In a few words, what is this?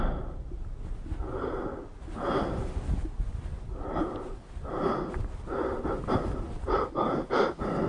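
breathing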